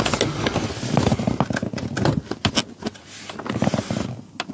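Cables being pulled back through a plastic roof cable-entry gland by hand: scraping and rustling of the cable sheath and plastic, with a few sharp clicks in the first two seconds and softer handling noise after.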